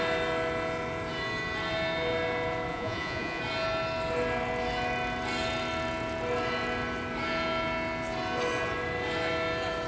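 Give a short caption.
Church bells ringing, several bells struck one after another in a continuous overlapping peal, echoing off the surrounding buildings.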